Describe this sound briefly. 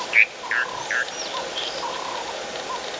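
Bush ambience: birds chirping.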